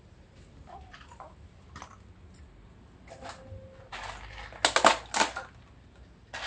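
Small clear plastic tub and lid being handled: scattered light clicks, then a loud cluster of clicks and clatters about four and a half seconds in and another near the end. Wood-shaving bedding rustles faintly under a hand early on.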